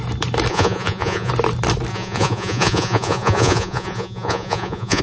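Scissors cutting open the top of a plastic pork rind bag, with the bag crinkling and crackling in irregular little bursts as it is handled.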